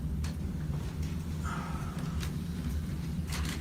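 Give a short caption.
Light, irregular clicks and taps of a walker being lifted and set down on the floor with each short step, over a steady low hum.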